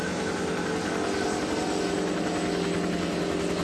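Helicopter running steadily, with a fast rotor beat under a steady engine tone.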